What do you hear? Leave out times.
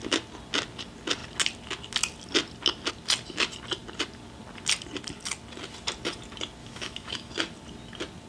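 Close-miked chewing of a pan-fried dumpling.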